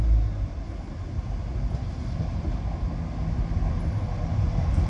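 East Midlands Railway regional diesel multiple unit pulling out of the station, its engines giving a low, steady rumble.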